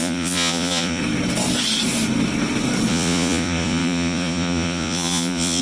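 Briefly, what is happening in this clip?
Motor-driven spindle with an abrasive disc humming steadily. A harsh rasping hiss comes in bursts whenever a carved marble dinosaur figure is pressed against the disc to grind and smooth it.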